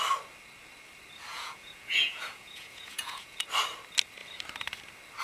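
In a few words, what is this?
breathing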